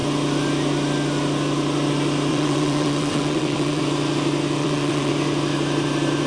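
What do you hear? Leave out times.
Large thermoforming press running in its cycle: a steady motor hum with two constant low tones.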